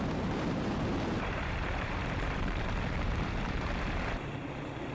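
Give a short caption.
MD 530F Cayuse Warrior helicopter: steady turbine and rotor drone with a high whine inside the cockpit in flight.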